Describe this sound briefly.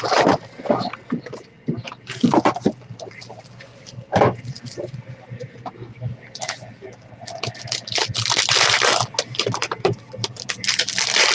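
Foil trading-card packs being torn open one after another.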